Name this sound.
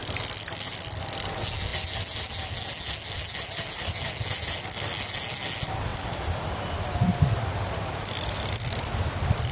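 fishing reel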